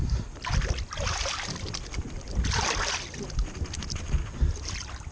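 Hands being rinsed in seawater over the side of a boat: irregular swishing and small splashes, the largest about two and a half seconds in, over a low rumble of wind on the microphone.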